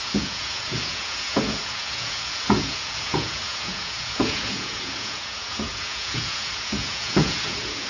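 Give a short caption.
Button mushrooms sizzling in a frying pan, with a steady hiss, while a wooden spatula stirs them, knocking and scraping against the pan at irregular moments.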